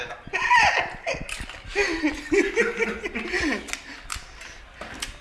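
People laughing and talking, with a few short clicks scattered through.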